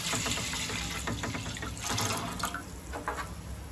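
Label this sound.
water pouring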